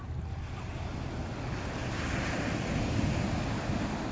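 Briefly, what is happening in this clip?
Ocean surf breaking on a sandy beach.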